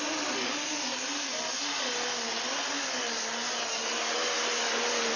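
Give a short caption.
Pro Stock pulling tractor's turbocharged diesel engine running flat out under the load of the pulling sled, a loud steady note whose pitch wavers slightly as it drives down the track.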